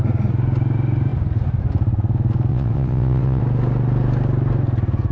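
Small motorcycle engine running close at low speed, with a steady, fast pulsing exhaust note that wavers briefly about one and a half seconds in.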